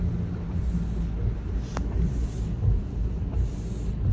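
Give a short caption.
Car driving on a rain-wet road heard from inside the cabin: a steady low rumble of engine and tyres.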